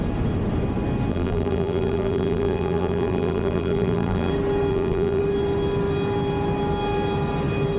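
Military transport aircraft's engines running steadily, heard from inside the cabin as a loud, even drone. A steady hum tone joins in about one and a half seconds in and holds.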